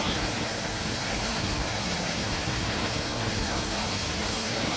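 Muddy floodwater of a wadi in flash flood rushing past: a loud, steady rushing of water with no letup.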